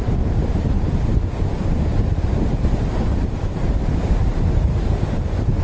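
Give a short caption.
Lidder River's fast, shallow water rushing over a rocky bed, a steady even rush with no break, with wind rumbling on the microphone underneath.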